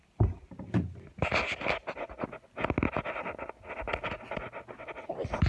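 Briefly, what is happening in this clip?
A child breathing hard and panting close to a phone's microphone, with knocks and rubbing from the phone being handled.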